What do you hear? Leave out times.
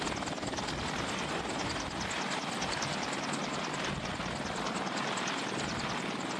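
AH-64 Apache helicopter running on the ground: its twin turboshaft engines and four-blade main rotor make a steady, loud, unbroken noise.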